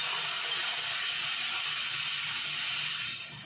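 Onion-tomato masala frying in hot oil hisses and sizzles loudly as a little water is added and stirred in. The hiss eases off about three seconds in.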